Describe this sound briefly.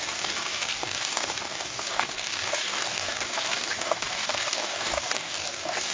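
Shallow water pouring and trickling steadily through a plastic chute into a mesh net bag, with many small sharp splashes of puti fish flapping in the water throughout.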